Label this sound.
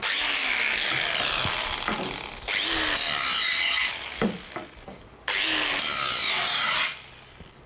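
angle grinder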